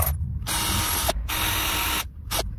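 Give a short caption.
Hands handling tools and speaker parts: clinking and clatter of metal drill bits and sockets being rummaged in a toolbox.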